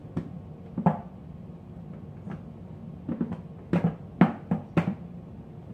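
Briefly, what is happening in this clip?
A plastic blender jar holding cold butter is rubbed and jostled between the hands to warm it by friction. It gives irregular dull knocks and bumps in uneven clusters.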